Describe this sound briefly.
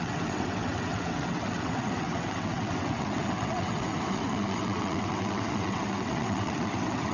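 FMWorld WD 102pro rice combine harvester running steadily as it cuts rice in soft, boggy ground, its engine and threshing machinery making one even, unbroken drone.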